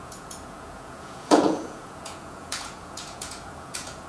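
Computer keyboard being typed on: scattered light, sharp key clicks, with one louder short thump about one and a half seconds in.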